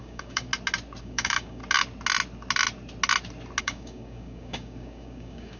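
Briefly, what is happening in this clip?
Vintage Singer buttonholer (Simanco 160506) with its white adjusting knob turned by hand.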